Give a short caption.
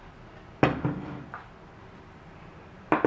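Tableware being set down on a tabletop: six or so separate clinks and knocks of plates, bowls and utensils, irregularly spaced, some in quick pairs.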